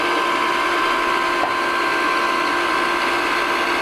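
Hamilton Beach stand mixer running steadily at speed, its electric motor humming with a steady whine while the whisk attachment beats cookie batter in the steel bowl. A small click sounds once, a little after a second in.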